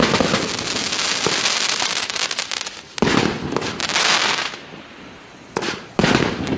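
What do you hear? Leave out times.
FP B307 "Armageddon" 120-shot multi-calibre firework battery firing in sequence.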